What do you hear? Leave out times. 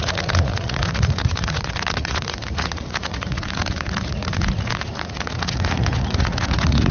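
Wind buffeting the microphone.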